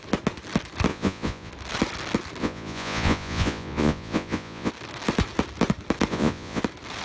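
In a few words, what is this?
fireworks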